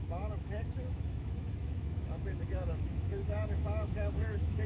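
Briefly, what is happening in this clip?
Drag race cars' engines revving in short separate clips.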